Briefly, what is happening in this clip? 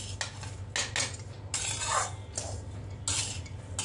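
A steel spoon stirring roasted semolina in a metal kadai, knocking and scraping against the pan in irregular clanks, over a steady low hum.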